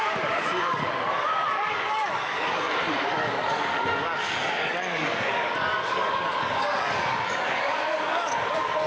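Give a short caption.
Busy gymnasium hubbub: many overlapping voices from players and spectators, with a basketball bouncing on the hardwood floor.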